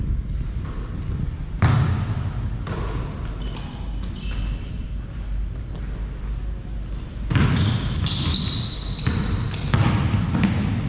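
Basketball bouncing and dribbled at an irregular pace on an indoor court, with several short, high-pitched sneaker squeaks.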